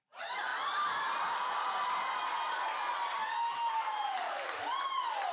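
A live audience bursting into loud laughter and cheering, with high whoops over the crowd noise; it starts suddenly about half a second in.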